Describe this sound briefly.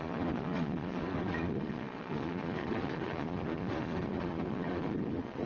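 WAP7 electric locomotive and its express coaches passing close by, wheels clattering on the rails.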